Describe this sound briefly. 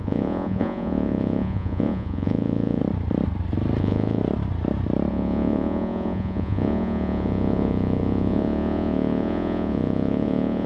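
Dirt bike engine being ridden on a rough trail, its revs rising and falling over and over as the throttle opens and closes, with frequent knocks and rattles.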